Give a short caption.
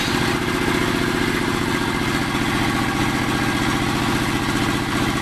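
Small stationary engine running steadily, powering a concrete block-making machine.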